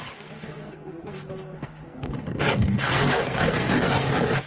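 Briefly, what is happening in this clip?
Corded electric drill's motor whining steadily as a twist bit bores into a metal block.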